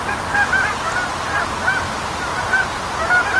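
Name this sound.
goose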